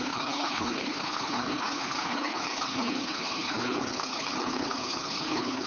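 Scania R620's V8 diesel engine idling, heard close to its side exhaust outlet, with a slow regular swell about every three-quarters of a second.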